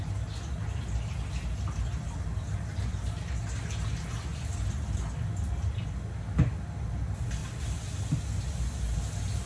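Pot of water simmering on a gas stove: steady bubbling and rumbling, with a sharp click about six and a half seconds in and a brighter hiss joining a second later.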